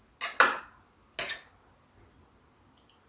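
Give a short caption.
Metal chopsticks and a spoon clinking against a stainless steel compartment tray: a handful of sharp, separate clinks at irregular intervals.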